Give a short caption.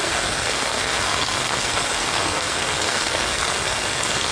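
Steady rain pattering on an umbrella and on wet pavement.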